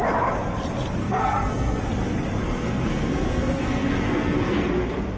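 A dog barking twice in the first second and a half, over a steady low hum of distant street traffic.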